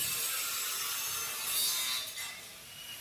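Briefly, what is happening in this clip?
Angle grinder grinding steel in bursts, throwing sparks.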